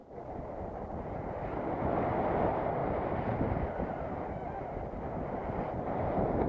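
Wind rushing over the microphone of a camera on a paraglider in flight: a steady rumbling noise that drops briefly under half a second in, then swells and eases a few times.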